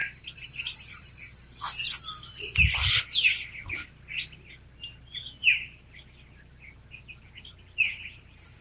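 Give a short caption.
Small birds chirping in short, quick notes throughout.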